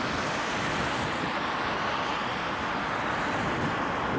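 Train rolling past: a steady rushing noise of wheels on rails, with no distinct engine note.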